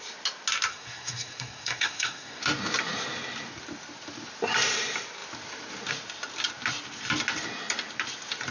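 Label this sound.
model car parts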